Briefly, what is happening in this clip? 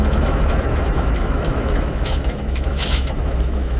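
Opel car driven on packed snow, heard from inside the cabin: a steady low rumble of engine and tyres with crunching snow under the wheels.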